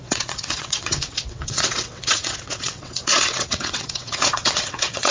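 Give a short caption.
Wrapper of a 2020 Bowman baseball card pack crinkling and tearing as it is ripped open by hand.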